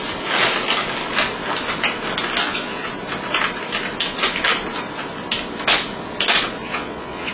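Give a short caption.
Irregular clicks, taps and short scraping or rustling sounds of kitchen things being handled at a mixing bowl as a boxed pumpkin bread mix goes in.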